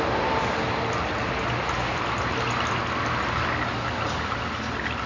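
Excess engine oil trickling steadily out of a Honda tiller engine's oil port into a bottle. The crankcase was overfilled with 10W-30 and the surplus is draining off to bring it down to level.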